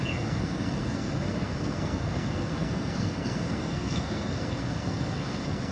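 Steady wind rumble on the microphone, even throughout, with a few faint high chirps right at the start.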